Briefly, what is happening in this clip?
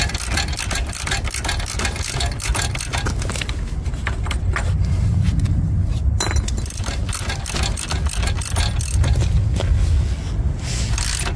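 Hand tools and metal parts clinking and scraping against one another during motorcycle swing-arm removal, with many short irregular clinks over a steady low hum.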